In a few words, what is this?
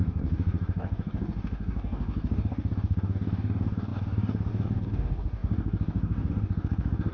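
motorcycle engine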